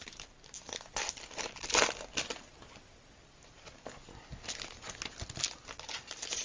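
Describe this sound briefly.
Foil wrappers of Panini Prizm Baseball card packs crinkling and tearing as they are ripped open by hand, in repeated bursts of crackling with short pauses between.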